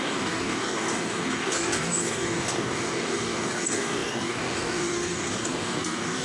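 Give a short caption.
Recorded Tiger I tank engine sound played through the small speaker of the mp3 sound unit fitted in a Heng Long 1:16 RC Tiger I tank as it drives: a steady low engine drone, with a few sharp ticks.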